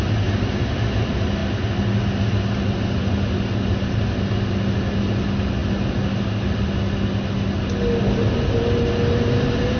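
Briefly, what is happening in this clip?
Cabin noise inside an Embraer 190 airliner: a steady rumble of its GE CF34 turbofan engines and airframe.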